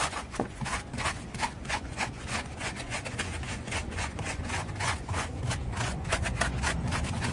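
Paintbrush loaded with wood impregnant brushed in quick back-and-forth strokes over the dry, rough deadwood of a bougainvillea bonsai: a scratchy swish at about three strokes a second.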